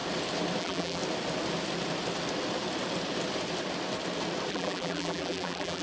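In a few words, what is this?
rain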